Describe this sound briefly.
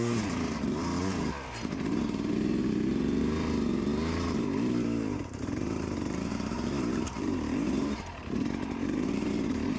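Dirt bike engine revving hard and unevenly, the pitch rising and falling with repeated throttle blips as the bike picks its way over rocky terrain.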